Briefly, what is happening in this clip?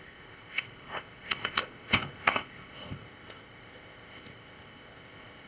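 Computer keyboard keys being tapped.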